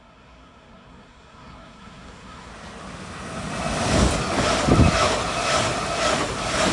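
Alstom Coradia Continental electric multiple unit pulling into the platform. Its running noise grows from faint to loud as it draws alongside about three and a half seconds in, with a steady whine and a regular clatter about every two-thirds of a second. Wind buffets the microphone.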